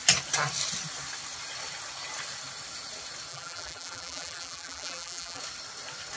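Chicken pieces sizzling and bubbling in their own juices in a non-stick frying pan as they are stirred and turned with a spatula; a steady hiss.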